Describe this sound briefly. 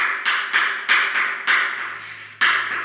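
Chalk writing on a blackboard.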